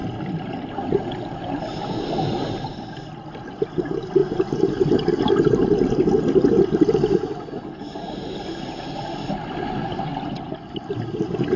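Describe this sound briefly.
Scuba diver breathing through a regulator underwater.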